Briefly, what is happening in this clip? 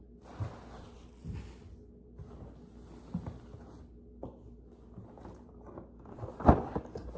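Handling noise: objects shifted and rustled on the floor.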